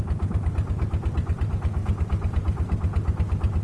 Fangyuan Township, Changhua County - Small truck traveling on the sea
Small truck traveling on the sea, Zoom H6